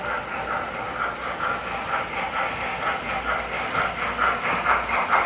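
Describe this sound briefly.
O gauge model trains running on the layout track: a steady rhythmic clatter of wheels and rails.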